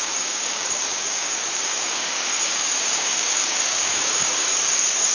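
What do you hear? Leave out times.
Steady, high-pitched chorus of summer insects, continuous and unbroken.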